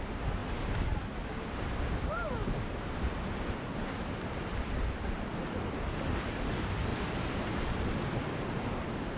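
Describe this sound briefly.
River whitewater rushing loudly around an inflatable raft, with wind buffeting the microphone.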